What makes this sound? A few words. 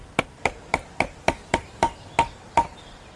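knife batoning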